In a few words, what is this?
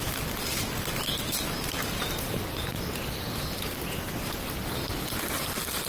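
forest ambience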